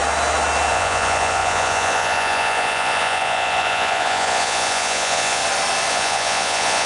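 Hydraulic pump running steadily under load, driving the Swage 115-ton press's ram through a compression of the coupler. It makes an even noise with a thin high whine; a low hum drops out about two seconds in.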